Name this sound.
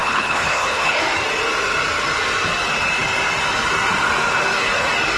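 hair dryer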